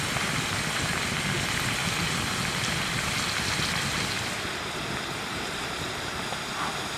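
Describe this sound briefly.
Potato fries deep-frying in hot oil in a frying pan over a campfire, a dense crackling sizzle.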